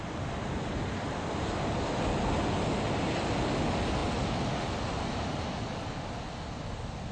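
Ocean waves washing in: a steady hiss that swells slowly to a peak near the middle and then eases off.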